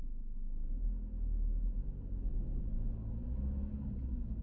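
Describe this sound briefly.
Low, steady rumble of a delivery vehicle's engine and tyres heard from the cab while driving in city traffic.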